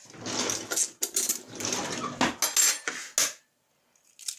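Kitchenware being handled on a counter: a run of clatter and sharp clinks as dishes and a steel plate are moved, then a short crack near the end as an egg is broken on the rim of a bowl.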